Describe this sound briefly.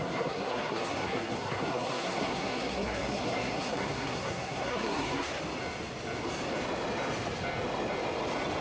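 Container freight train's flatcars passing close at speed: a steady loud rumble with wheels clacking over the rail joints.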